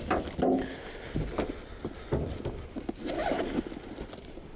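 Gear being rummaged and handled in a boat's storage compartment and bag: scattered knocks and clicks, with one sharper knock under a second in.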